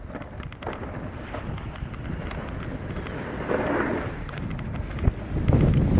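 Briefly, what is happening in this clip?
Wind buffeting the microphone of a camera worn by a skier going down a groomed piste, over the hiss and scrape of skis on the snow with scattered small clicks.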